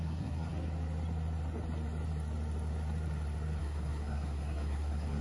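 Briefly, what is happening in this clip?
Komatsu D51 bulldozer's diesel engine running under load as it pushes soil, its pitch sagging and recovering several times.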